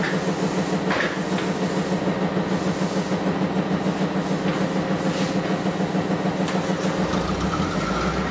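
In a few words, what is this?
machinery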